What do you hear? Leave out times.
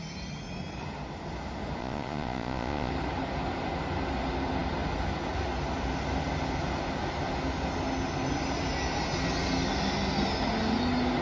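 ICE S high-speed test train pulling away and running toward the listener, its electric drive whining upward in pitch as it gathers speed.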